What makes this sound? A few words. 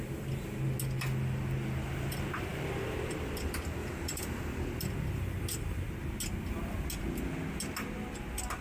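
socket wrench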